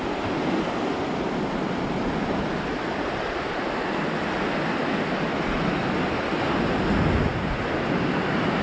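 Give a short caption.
Ocean waves breaking and washing up on the beach, a steady rushing, with wind buffeting the microphone now and then.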